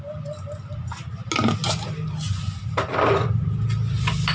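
Metal fork and spoon scraping and clinking against a glass bowl as a wet salad is mixed, with bursts of clinks about one and a half, three and four and a half seconds in. A steady low hum runs underneath.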